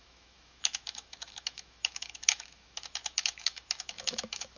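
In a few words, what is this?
keyboard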